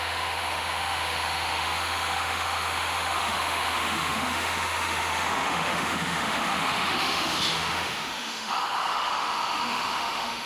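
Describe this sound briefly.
Farm tractor's diesel engine running under load while its front-end loader pushes snow.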